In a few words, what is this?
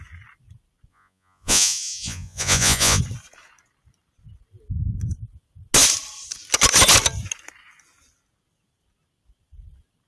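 rifle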